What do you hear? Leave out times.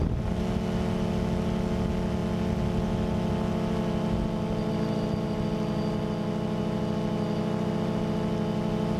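DJI Phantom quadcopter's motors and propellers running, heard close from the camera mounted on the drone.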